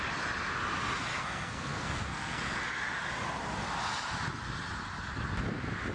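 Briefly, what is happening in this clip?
Jet airliner's engines running as it lands in a strong crosswind, with gusty wind buffeting the microphone.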